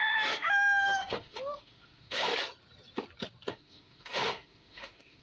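A rooster crows once at the start, for about a second and a half. Around it, a hoe scrapes through wet concrete mix on the ground in short strokes about every two seconds, with a few lighter knocks between them.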